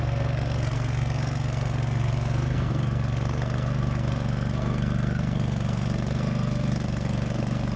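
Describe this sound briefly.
Small engine of a stand-on mini skid steer running steadily while the machine drives and turns on its rubber tracks.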